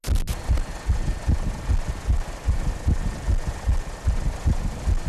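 Loud helicopter noise recorded from the aircraft: uneven low thumps of wind buffeting the microphone, about two or three a second, over a steady engine and rotor hiss. It cuts in abruptly just after the start.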